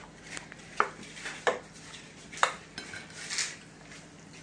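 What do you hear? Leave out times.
A utensil clinking and knocking against the cookware while stirring chicken, bacon and spring onions into barbecue sauce: about ten irregular clinks.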